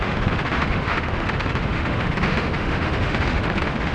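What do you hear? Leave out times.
Mountain bike ride on a gravel dirt track.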